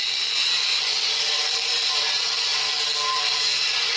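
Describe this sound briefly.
Kalibr 755 W angle grinder with a small, worn-down cut-off disc cutting through 5 mm steel plate under load. It makes a steady high grinding sound, with the motor's pitch wavering slightly as the disc bites.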